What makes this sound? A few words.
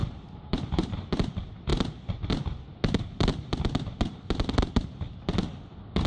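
fireworks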